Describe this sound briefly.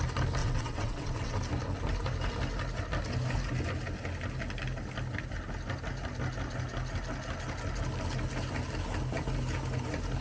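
Motor-driven aluminium meat grinder running steadily while it grinds chocolate candy balls and forces them out through the perforated plate.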